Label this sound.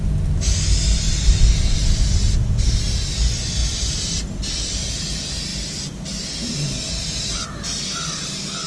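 spray can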